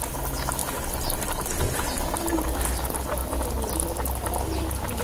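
A pot of rice boiling in chicken stock: steady bubbling with many small scattered pops.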